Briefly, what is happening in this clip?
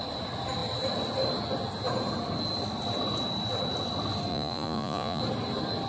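Core-filled pillow snack production line machinery running: steady mechanical noise with a constant high-pitched whine over it.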